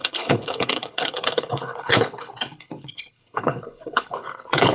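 Stiff clear plastic packaging from a Pokémon card collection box being handled and pulled apart: rapid irregular crackling and clicking, with a sharper snap about two seconds in and another near the end.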